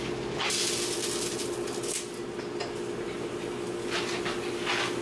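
Clinks and knocks of a frying pan and utensils being handled at a kitchen stove, over a steady hum.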